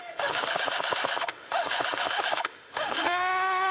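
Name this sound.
airsoft gun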